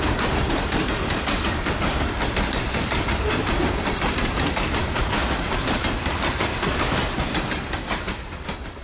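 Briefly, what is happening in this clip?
Diesel-hauled freight train of open-top hopper cars passing close by. The wheels click rapidly over the rail joints over a steady rumble.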